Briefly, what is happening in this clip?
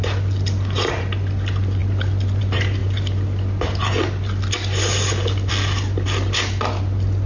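Close-up eating sounds: wooden chopsticks clicking and scraping against the bowls, with the wet chewing of mouthfuls of braised bighead carp head. A steady low hum runs underneath.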